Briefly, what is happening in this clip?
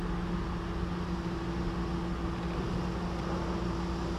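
Steady low mechanical hum made of two held tones over a background of outdoor noise.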